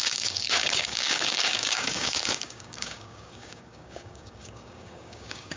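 Baseball-card pack wrapper crinkling and tearing as it is ripped open, stopping about two and a half seconds in. After that come a few faint ticks of the cards being handled.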